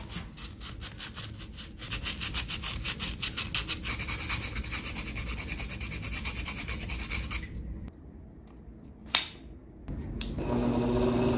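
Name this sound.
sandpaper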